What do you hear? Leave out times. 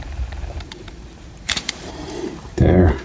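Handling noise from a small screwdriver and a model locomotive's tender.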